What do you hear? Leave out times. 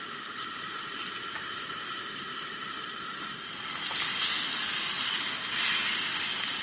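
Steaks and rissoles sizzling on a two-burner camp stove's hotplate, a steady frying hiss with a kettle boiling beside them.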